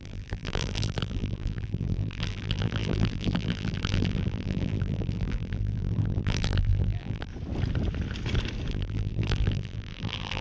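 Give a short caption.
Wind buffeting the microphone while a mountain bike runs fast down a dirt trail, its tyres rumbling over the ground and the bike rattling. Three sharp clattering knocks come through the run.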